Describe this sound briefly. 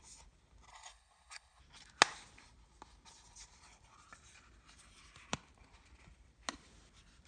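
Paperboard eyelash boxes handled by hand: scattered sharp clicks and taps, a few loud, between spells of soft sliding and rustling of the cardboard.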